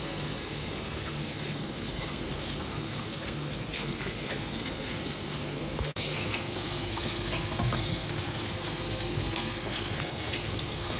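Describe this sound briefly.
Meat sizzling on a charcoal-heated grill plate.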